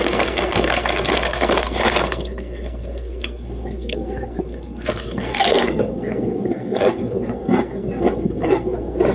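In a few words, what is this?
chewing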